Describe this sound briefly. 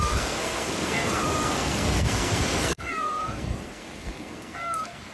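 Kitten mewing.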